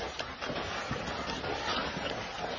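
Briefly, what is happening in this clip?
Dried corn kernels rustling and clicking as a troop of macaques scrabbles through a pile of them with their hands. It makes a steady, crackly patter of many small clicks.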